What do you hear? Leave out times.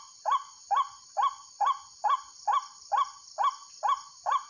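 Recorded white-breasted waterhen (ruak-ruak) call played on a loop through a loudspeaker lure.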